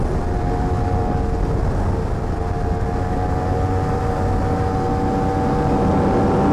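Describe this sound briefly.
Sport motorcycle engine pulling at a steady high speed, its note holding nearly constant and creeping slightly higher, under a heavy rush of wind noise.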